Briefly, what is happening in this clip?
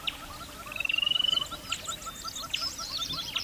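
Wild animal chorus.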